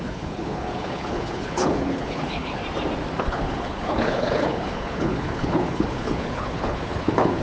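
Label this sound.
city ambience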